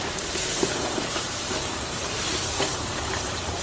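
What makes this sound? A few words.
frying oil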